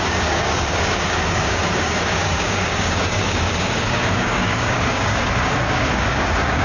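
Airbus A320-family twin-jet airliner on its takeoff roll, its engines at takeoff thrust giving a loud, steady jet roar.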